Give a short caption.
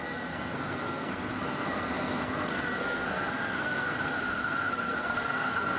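Underfloor wheel lathe turning a steam locomotive's leading-axle wheels to re-profile flanges that had worn too sharp.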